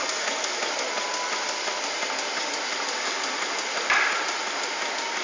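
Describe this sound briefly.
Match splint chopping machine running, a steady mechanical clatter with fast, even clicks.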